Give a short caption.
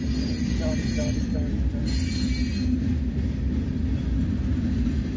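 Freight cars of a slow-moving mixed manifest train rolling past over the rails: a steady rumble and rattle of wheels on track.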